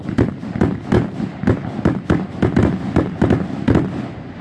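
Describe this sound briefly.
Aerial fireworks bursting in rapid, overlapping bangs with crackling.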